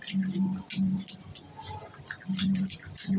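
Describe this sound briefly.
Close-miked chewing of roasted quail meat.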